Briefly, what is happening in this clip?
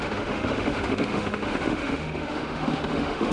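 Ibis Ripmo V2 mountain bike riding fast down a snowy trail: a steady rumble of wind and tyre noise, with frequent knocks and rattles from the bike over the bumpy, trampled snow.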